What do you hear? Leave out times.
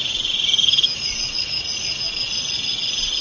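Night insect chorus: crickets chirping in repeated phrases.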